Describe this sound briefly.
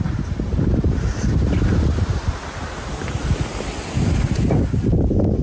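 Wind buffeting the microphone of a handheld phone.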